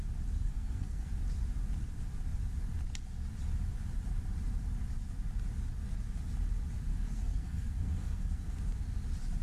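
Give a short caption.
Steady low rumble of ambient noise in a large, near-empty airport terminal hall, with a few faint clicks and a faint steady hum.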